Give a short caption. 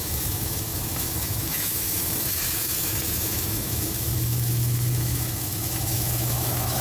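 Marinated pork chops, ribs and chicken pieces sizzling on hot grill grates, with a steady crackle of fat and marinade frying.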